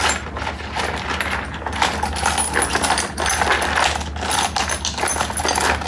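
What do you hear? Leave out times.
Hands working keys into a small leather handbag with a metal chain strap, giving scattered light clicks, metal clinks and leather rustles.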